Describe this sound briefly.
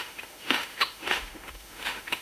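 Close-miked chewing of loaded tortilla-chip nachos.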